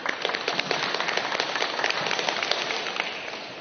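Audience applauding: a round of many irregular hand claps that dies away a little after three seconds in.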